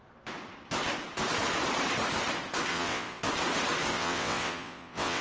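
Pistol shots fired in quick succession on an indoor firing range, about half a dozen in five seconds. Each crack rings on in the room's reverberation, so the shots run together.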